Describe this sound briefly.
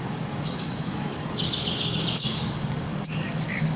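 Small birds chirping and calling.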